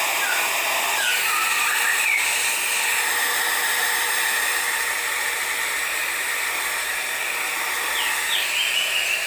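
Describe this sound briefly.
Handheld hair dryer blowing steadily as it dries a wet long-haired cat's fur.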